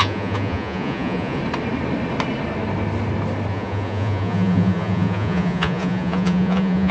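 Plastic parts of a toy bubble gun's housing being handled and fitted together, with a few sharp clicks, over a steady low hum that steps up in pitch about four and a half seconds in.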